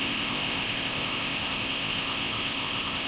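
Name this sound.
aircraft engine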